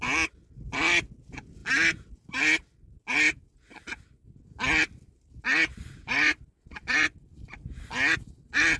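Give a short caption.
Domestic duck quacking over and over in loud, quick runs of quacks with short pauses between the runs.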